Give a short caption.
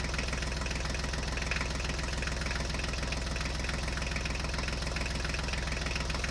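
Tractor engine idling sound, a steady diesel-style idle with an even low knock.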